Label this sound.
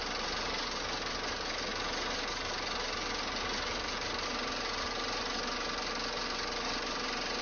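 drone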